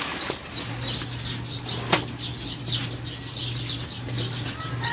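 Small birds chirping, a rapid run of quick descending chirps, over a low steady hum. There is one sharp click a little after two seconds in.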